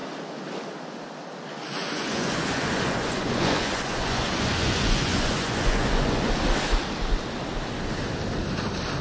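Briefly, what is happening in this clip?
Sea surf washing and breaking around a wading angler's legs, with wind buffeting the microphone.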